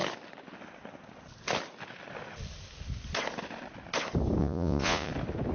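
Shotgun shots, five of them in about five seconds at uneven spacing, each a sharp crack with a short tail. Low wind rumble on the microphone in the second half.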